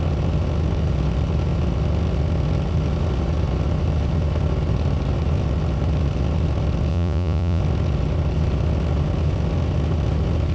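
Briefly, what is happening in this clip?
Small tractor engine running steadily at an even speed while plowing snow.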